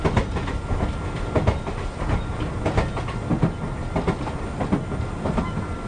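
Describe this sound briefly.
Toyama Chihō Railway 10020-series electric train, on ex-Eidan 3000-series running gear, heard from inside the car while running between stations: a steady rumble of wheels on rail with repeated rail-joint clacks and a faint, steady high-pitched whine.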